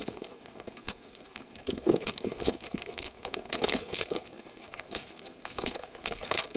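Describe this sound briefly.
Toy packaging being opened by hand: clear plastic tray and cardboard crinkling, tearing and rustling.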